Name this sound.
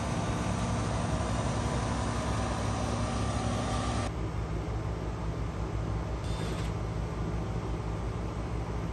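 air conditioner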